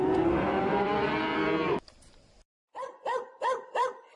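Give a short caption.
Farm animals calling in a run of short separate clips: two long high calls.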